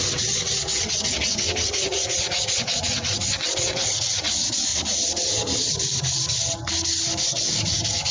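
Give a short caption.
A sheet of 320-grit sandpaper is rubbed by hand over a wooden slab table top. It makes a dry, high scratching hiss in quick, even back-and-forth strokes that keep going throughout.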